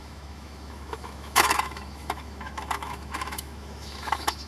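Scattered light clicks and clinks, with a louder crackling rustle about one and a half seconds in and a few more clicks near the end, over a steady low hum.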